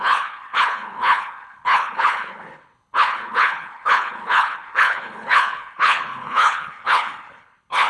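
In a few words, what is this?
dog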